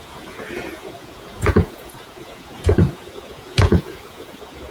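Computer mouse clicking three times, about a second apart, each click a quick pair of ticks, over the near silence of a quiet room.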